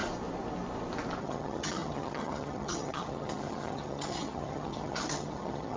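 Long metal fork clinking and scraping against the rim and sides of a stainless steel stockpot as greens are stirred and pressed down, a handful of irregular clinks.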